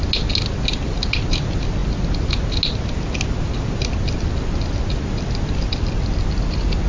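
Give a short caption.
Hedgehog eating from a food dish: irregular crisp crunching and clicking chews, coming in quick clusters with gaps between them.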